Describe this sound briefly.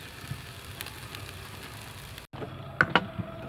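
Salt-crusted whole fish sizzling on a grill, a steady hiss with frequent sharp crackles and pops.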